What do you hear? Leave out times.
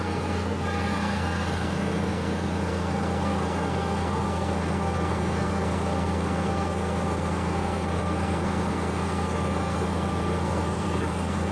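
Kubota compact tractor's diesel engine running at a steady speed, heard from inside the cab, with its front snowblower fitted.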